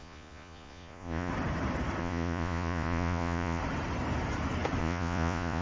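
Steady road and traffic noise of a car being driven, which comes in about a second in and cuts off abruptly near the end, followed by a short click.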